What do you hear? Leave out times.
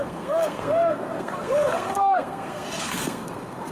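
Ski edges scraping on snow as a slalom racer carves through the gates.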